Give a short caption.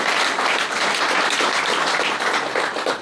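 Audience applauding.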